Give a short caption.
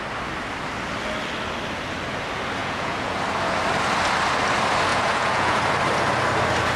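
Boeing 777-300ER's GE90-115B turbofan engines at taxi power.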